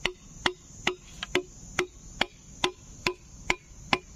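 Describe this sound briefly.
Machete blade chopping into a green bamboo tube, carving out the trap's opening.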